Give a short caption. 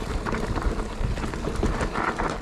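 Enduro mountain bike riding down a rough trail: tyres rolling over dirt and rocks, with the bike clattering and rattling over the bumps in a dense run of knocks.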